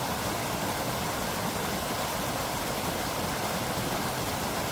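Small forest creek rushing steadily over rocks.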